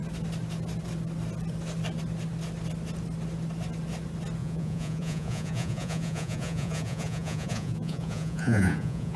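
Soft strokes of a watercolor brush on paper, faint over a steady low hum. Near the end comes one short, louder sound that falls in pitch.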